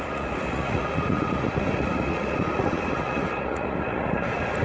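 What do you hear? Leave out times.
Jet engines of departing airliners at takeoff thrust: a four-engined Boeing 747 passes close and loud.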